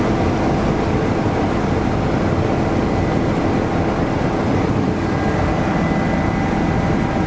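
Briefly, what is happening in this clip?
Helicopter engine and rotor noise heard inside the cabin.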